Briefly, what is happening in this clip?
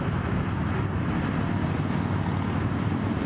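Cruiser motorcycles riding past in a long procession: a steady, continuous mass of engine and exhaust noise.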